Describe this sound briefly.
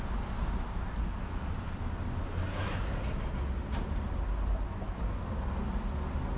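Busy city-street ambience: a steady low rumble of road traffic with cars going by and faint snatches of passers-by talking.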